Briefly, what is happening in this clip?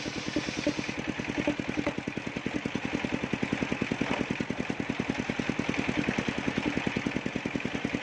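Engine-driven homemade circular table saw running steadily with an even, rhythmic engine beat, while planks are ripped lengthwise through the blade; a higher cutting noise comes and goes as each pass starts and ends.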